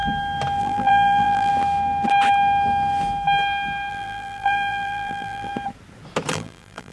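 Ignition key of a 1997 Toyota Supra clicked to on, then the dash warning chime rings five times about a second apart, a single clear tone each, over a faint low hum. The chime stops as the key is clicked back off near the end, one key cycle.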